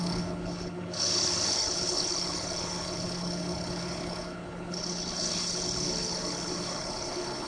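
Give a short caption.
Wood lathe running with a steady hum while a skew chisel takes a light planing cut along a spinning spalted maple knob.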